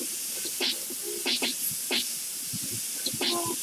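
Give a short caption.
Airbrush hissing steadily with compressed air while spraying paint, broken by several short, sharper bursts at irregular moments.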